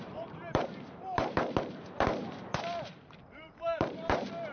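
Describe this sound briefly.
Live small-arms fire: scattered single shots and short strings of shots throughout.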